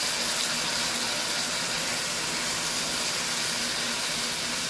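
Sautéing vegetables sizzling as seasoned fish broth is poured into the hot pot, giving a steady hiss of steam.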